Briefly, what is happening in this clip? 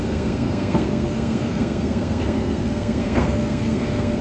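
Automatic corrugated-carton folder-gluer-stitcher machine running: a steady mechanical hum of motors and belts, with a few sharp clicks spread through it.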